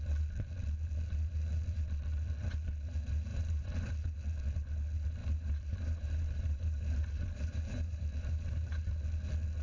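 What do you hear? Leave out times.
A mountain bike rolling fast down a gravel forest track: a steady low rumble from the ride and wind on the bike-mounted camera, with the knobby tyres crunching and rattling over loose stones.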